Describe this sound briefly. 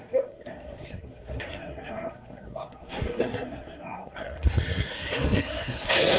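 Knocks and bangs on corrugated metal roofing sheets as roofers step and work on them, with voices talking now and then.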